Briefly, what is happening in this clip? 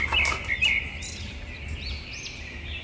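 Hard plastic parts of a toy robot figure clicking, tapping and knocking as it is handled and its parts are fitted, in a scatter of short clicks. Birds chirp in the background in several bursts of calls.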